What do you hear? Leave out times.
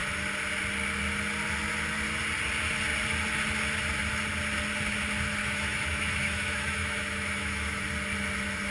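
Ski-Doo touring snowmobile engine running steadily under way, its pitch wavering slightly a few times, over a steady hiss.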